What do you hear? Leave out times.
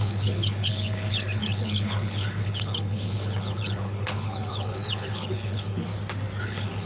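Young chickens peeping over and over in short high chirps while they forage, over a steady low hum. A few sharp clicks stand out here and there.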